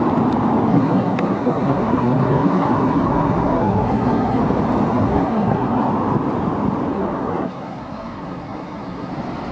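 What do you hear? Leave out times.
Town-centre road traffic: cars and buses passing at close range.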